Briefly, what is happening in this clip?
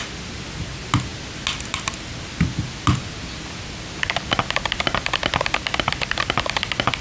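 Glorious GMMK Pro mechanical keyboard with lubed Glorious Panda tactile switches and re-lubed stabilizers being typed on. A few separate clicks come first.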